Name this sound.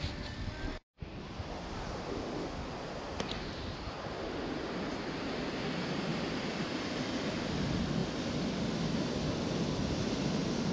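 ocean waves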